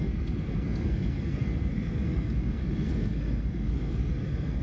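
Steady low rumble inside a jet airliner's cabin during descent to land: the wing-mounted turbofan engine and rushing airflow, heard from a window seat beside the engine.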